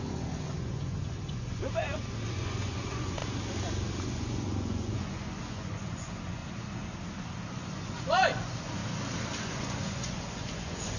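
Steady low rumble of road traffic, heavier in the first half, from motor vehicles on a village road. A short rising-and-falling call cuts through about eight and a half seconds in, with a fainter one earlier.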